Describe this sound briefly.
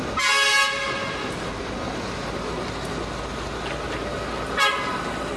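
KAI CC206 diesel-electric locomotive passing with its engine running, sounding its horn.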